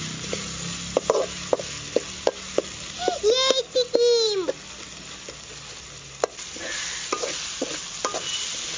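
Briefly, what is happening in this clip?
Chopped tomatoes and onions sizzling in hot oil in an aluminium kadai, being frying soft, while a perforated metal spatula stirs them with repeated scrapes and clicks against the pan.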